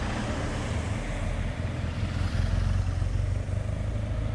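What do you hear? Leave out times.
Road vehicle engines running on a mountain road.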